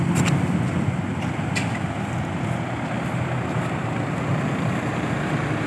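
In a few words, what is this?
background noise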